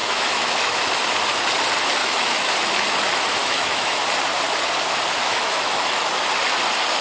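Water from a park fountain's jets splashing in a steady, even rush.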